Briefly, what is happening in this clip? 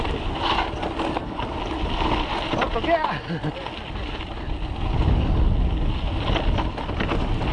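Mountain bike on a fast, rough dirt descent: wind rushing over the microphone, tyres on the trail, and frequent knocks and rattles from the bike.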